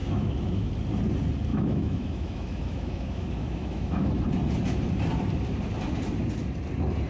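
Diesel engine of a box truck rumbling as it drives off a ferry ramp onto the steel-grated dock and passes close by, with a few clanks and rattles from the ramp and grating midway.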